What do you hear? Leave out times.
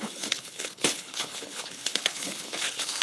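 Bubble wrap crinkling as it is handled and pulled off a boxed vinyl figure, with many irregular sharp crackles throughout.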